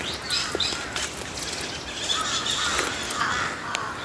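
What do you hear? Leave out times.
Outdoor ambience.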